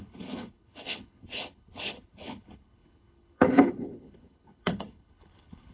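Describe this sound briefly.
Espresso coffee distribution tool turned over the ground coffee in a metal portafilter basket.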